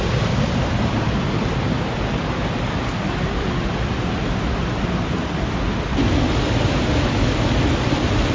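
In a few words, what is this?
stream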